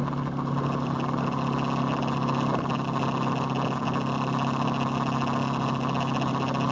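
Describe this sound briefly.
Motorcycle engine running at a steady cruising speed, with wind rushing over the bike-mounted microphone. The engine note holds nearly constant, with little change in revs.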